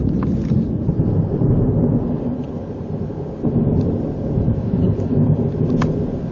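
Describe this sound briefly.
Low rolling rumble of thunder from a summer thunderstorm, swelling and easing several times.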